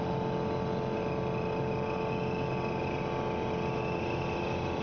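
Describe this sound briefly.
Steady drone of a light aircraft's piston engine and rotor in flight. It holds an even pitch.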